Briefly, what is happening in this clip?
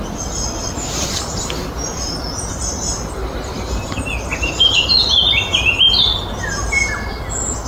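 Birdsong.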